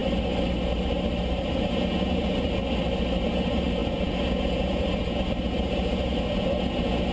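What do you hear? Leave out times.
Single-engine piston aircraft's engine and propeller droning steadily inside the cabin of a high-wing light plane in flight.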